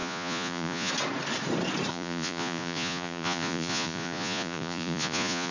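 Massey Ferguson hay baler running behind a tractor: a steady mechanical rattle with irregular sharp clicks from its moving parts.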